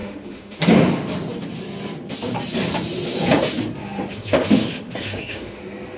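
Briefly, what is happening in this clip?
WIRESTAR PB-580S automatic calendar punching and wire-binding machine running through its cycle. A low steady hum.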